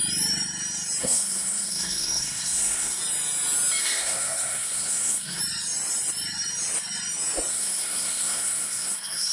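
Maktec angle grinder with a flap disc grinding the steel of a machete blade: a steady, loud grinding hiss over a high motor whine that dips and rises in pitch several times.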